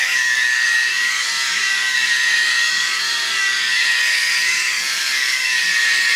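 Small electric gear motor running steadily inside a 3D-printed plastic housing, driving the cam linkage. A high whine with a slight rise and fall in pitch every second or so as the cam turns over.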